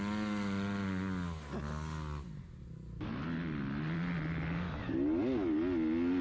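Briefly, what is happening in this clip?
Dirt bike engines revving, their pitch rising and falling quickly with the throttle.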